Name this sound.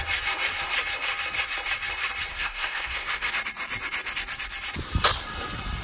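sponge scrubbing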